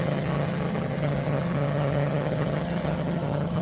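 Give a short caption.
A dirt-track modified race car's GM 602 crate small-block V8 running at racing speed, heard from inside the cockpit.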